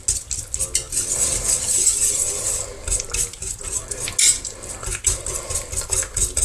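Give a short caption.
Wire balloon whisk beating a thick, melting cheese mixture in a stainless steel pot, the wires scraping and clicking against the pot in quick, continuous strokes.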